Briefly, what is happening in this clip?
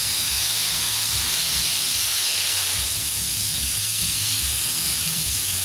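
Plasma cutter cutting through steel plate: a steady, loud hiss of the arc and its compressed air.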